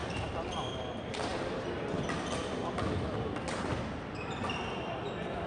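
Badminton rackets striking a shuttlecock in sharp cracks, about four hits during the rally, with sneakers squeaking on the court floor. Voices chatter in the background of the hall throughout.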